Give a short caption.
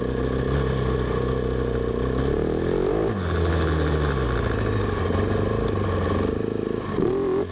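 KTM Freeride dirt bike engine, heard through a microphone under the seat, revving up and dropping back again and again as the bike is ridden.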